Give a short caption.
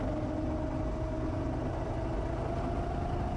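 Two-seater go-kart engine running under way, heard up close over a heavy low rumble. Its pitch climbs as the kart accelerates and holds high down the straight.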